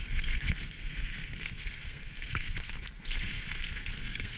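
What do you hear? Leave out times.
Downhill mountain bike descending a rough dirt trail at speed: tyres rumbling over the ground, with frequent sharp knocks and rattles from the bike as it hits bumps.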